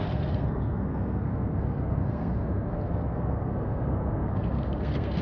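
Steady low outdoor rumble, with brief light crackling near the start and again about four and a half seconds in.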